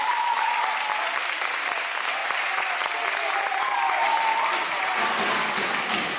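Audience applauding, dense clapping with a few drawn-out shouted cheers over it, as a dance number ends.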